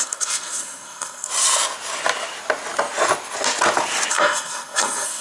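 Thin insulated balance-lead wires rubbing and rustling as they are pulled through a hole in a plexiglass sheet, with a string of sharp plastic clicks and taps as the sheet and crate are handled, the loudest about halfway through.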